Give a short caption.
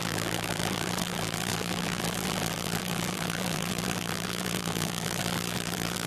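Garden tractor engine running flat out at a steady pitch while pulling a weight sled, with no change in engine speed throughout.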